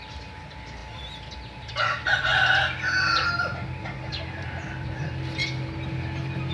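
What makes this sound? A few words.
rooster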